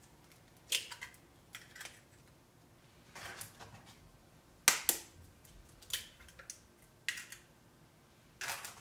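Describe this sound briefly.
Eggs being cracked one after another against the rim of a mixing bowl.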